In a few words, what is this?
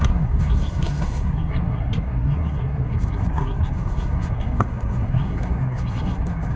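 chicken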